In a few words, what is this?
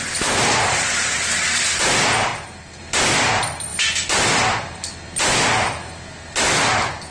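pistol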